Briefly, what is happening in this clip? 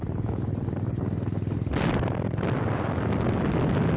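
Royal Enfield motorcycle riding along, its engine running under heavy wind buffeting on the microphone.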